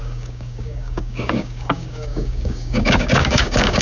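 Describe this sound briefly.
Fingers rubbing and scraping stuck paper and transfer-tape residue off a strong-grip Cricut cutting mat.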